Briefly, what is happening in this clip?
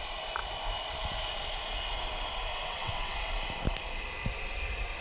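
Steady droning, hissing underwater noise picked up by a submerged camera.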